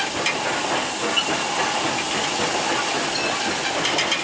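Steady hiss of escaping steam from steam locomotives in a loco shed, with a few faint ticks.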